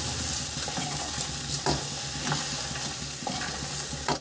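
Spinach paste and onion-tomato masala sizzling in a kadhai while a metal spatula stirs and scrapes through it, with a few light knocks of the spatula against the pan. The sound drops out for a moment near the end.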